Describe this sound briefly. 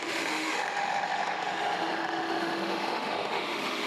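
Mafell P1cc 900 W jigsaw starting up and running steadily as its blade cuts through a laminate-faced chipboard kitchen worktop.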